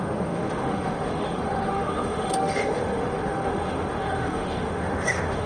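Steady machinery hum with a few level humming tones, with short high bird chirps now and then.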